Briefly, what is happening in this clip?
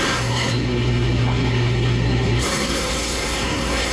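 Ridgid table saw running while a thin wooden board is ripped lengthwise, fed past the blade with a push block.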